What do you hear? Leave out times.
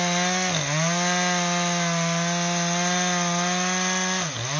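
ECHO CS-620P two-stroke chainsaw running at high revs and cutting wood, its pitch dipping briefly now and then.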